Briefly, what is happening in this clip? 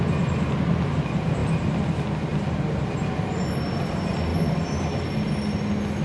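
Cummins ISL9 diesel engine of a 2011 NABI 40-SFW transit bus running as the bus drives, heard from inside the passenger cabin.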